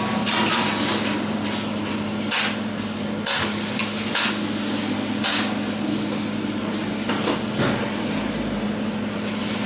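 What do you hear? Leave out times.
Kitchen clatter.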